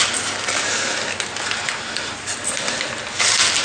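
Plastic bag of brown sugar crinkling as the sugar is poured from it into a measuring cup, with scattered light ticks and a louder burst of crinkles near the end as the bag is lifted away.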